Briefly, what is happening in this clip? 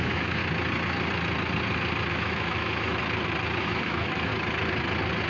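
Mahindra farm tractor's diesel engine running steadily as the tractor drives along, a constant low hum.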